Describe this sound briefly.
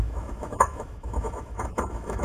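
Hand-work on an aluminium extrusion frame: rustling, scraping and sharp little clicks and knocks of small metal hardware against the rails. A couple of isolated clicks come first.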